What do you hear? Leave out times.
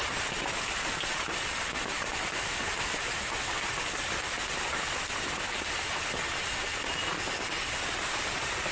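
Steady rain falling on wet forest ground.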